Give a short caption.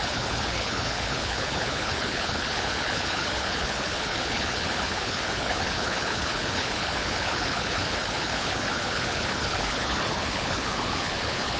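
Steady sound of a stream's running water, an even hiss with no breaks.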